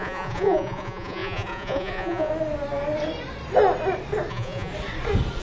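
A baby babbling and cooing in a few short, gliding vocal sounds, the loudest about three and a half seconds in, with a soft low thump near the end.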